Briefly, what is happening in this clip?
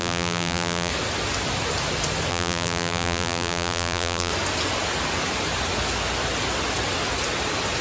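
Steady rain falling on rainforest foliage.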